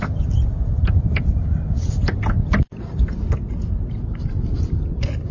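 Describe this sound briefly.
Wind rumbling on the microphone over water lapping against a kayak hull, with scattered light ticks and splashes.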